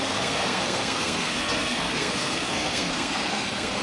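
Steady din of a commercial kitchen: gas wok burners and extractor hoods running, with food sizzling in a wok.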